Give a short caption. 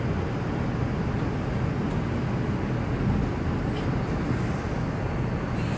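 R142 subway car running on the rails, heard from inside the car.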